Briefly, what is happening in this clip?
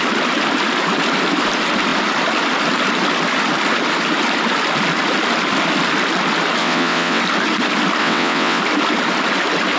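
Shallow creek running over cobbles and small riffles: a steady, even rush and babble of water.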